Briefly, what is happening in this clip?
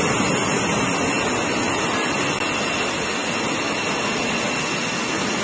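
F/A-18 fighter jet's engines running as it taxis.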